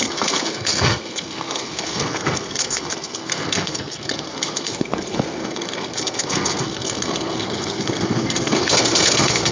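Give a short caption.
Mountain bike descending a dirt singletrack at speed: tyres crunching over dirt and leaves, the bike rattling over bumps with many sharp knocks at uneven spacing, over a steady low hum.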